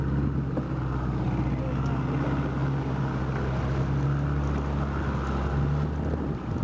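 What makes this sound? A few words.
boat engine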